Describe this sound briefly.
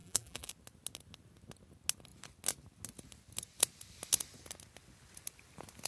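Small twig campfire crackling.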